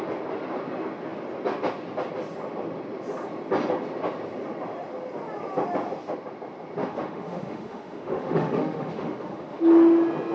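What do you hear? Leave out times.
Inside a JR East E233-7000 series train's motor car while running, with wheels clacking over rail joints.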